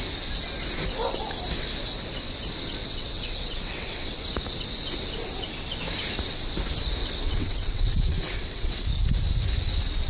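Insects chirring in a steady high-pitched drone. In the second half there are low rumbles and thumps.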